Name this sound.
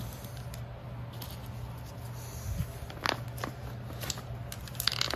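metal parts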